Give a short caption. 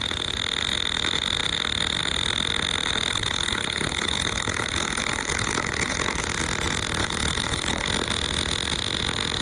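Automatic bore welder's MIG arc crackling and sizzling steadily as the rotating torch lays a build-up weld run around the inside of a worn bore.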